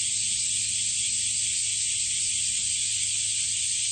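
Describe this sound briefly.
Steady, dense chorus of summer cicadas, a shrill hiss with a fine pulsing texture, with faint scattered clicks underneath.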